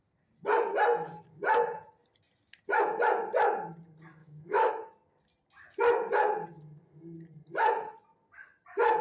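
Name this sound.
dog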